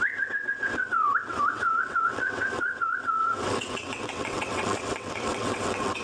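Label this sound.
whistling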